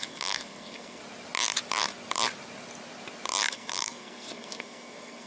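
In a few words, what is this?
animal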